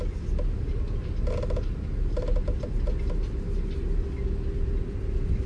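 Cloth rubbing on the chrome-plated drum of a Lewmar sailboat winch, squeaking in short rhythmic bursts three times, over a steady low rumble.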